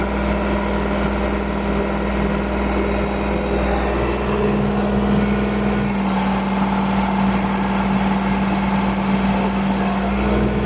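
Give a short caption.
Engine of a Brinkmann compaction machine running at a steady speed.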